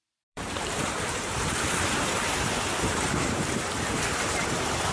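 Wind buffeting the microphone over the wash of sea waves, starting abruptly about half a second in and running on steadily.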